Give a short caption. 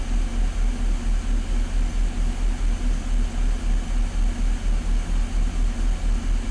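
Military vehicle's engine idling, heard from inside the cabin.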